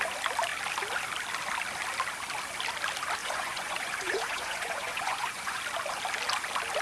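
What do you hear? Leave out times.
Shallow river water babbling over stones: a steady rush made of many small trickles and splashes.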